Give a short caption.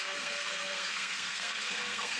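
Chickens for roast deep-frying in hot oil in a large aluminium pot, a loud steady sizzle. A long ladle stirring them knocks now and then against the pot.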